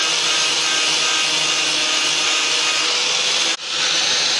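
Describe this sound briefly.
Electric angle grinder running with an abrasive disc, sanding rust off a solid steel bar.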